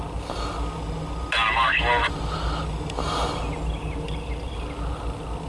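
A short, loud burst of a voice about one and a half seconds in, starting with a sharp click and cutting off abruptly after under a second, over a steady low hum.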